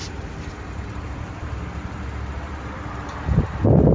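Low steady hum, then about three and a half seconds in a burst of bumps and rubbing from a handheld camera being moved around the car's interior.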